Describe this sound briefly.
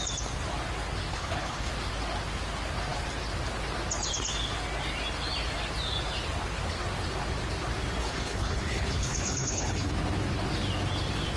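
Birds calling over a rice field.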